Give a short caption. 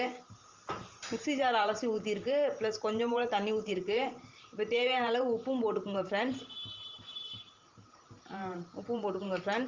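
Speech: a voice talking in several short phrases with brief pauses between them.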